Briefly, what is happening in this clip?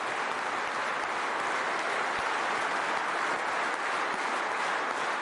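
A large assembled audience applauding steadily, the clapping falling into a regular rhythm in unison.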